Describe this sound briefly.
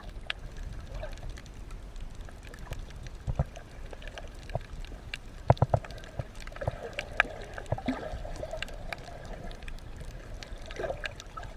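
Underwater ambience picked up by a GoPro in its housing just below the surface: steady water noise and gurgling, with scattered sharp clicks and crackles.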